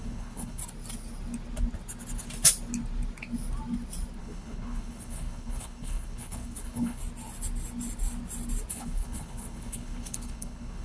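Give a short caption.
Wooden graphite pencil scratching faintly over drawing paper in repeated sketching strokes.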